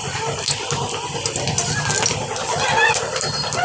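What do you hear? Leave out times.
A papad frying in hot oil in a steel kadhai: the oil sizzles with a steady hiss and irregular sharp crackles and pops, and a wire-mesh strainer scrapes in the pan. A few faint animal calls sound in the background.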